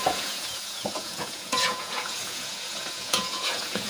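Chicken sizzling in a wok while a metal spatula stirs it. The spatula scrapes and knocks against the pan about three times, each knock with a short metallic ring, over a steady sizzle.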